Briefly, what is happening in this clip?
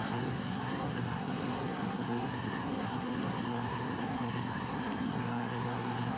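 New Holland Clayson 1530 combine harvester running steadily at constant speed while harvesting oats, its engine and threshing machinery at an even pitch.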